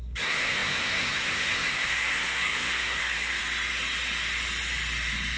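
Borewell drilling rig: a loud, steady hiss of rushing compressed air starts abruptly under half a second in and cuts off near the end, with the rig's low engine drone underneath.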